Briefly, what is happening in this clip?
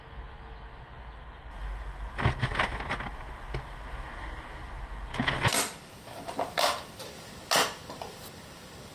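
Hands handling and rubbing a stiff leather sheath, giving several separate bursts of rustling and scraping.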